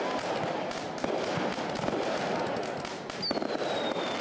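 Fireworks display: dense crackling with many rapid pops from aerial bursts. About three seconds in, a high whistle starts and falls slightly in pitch.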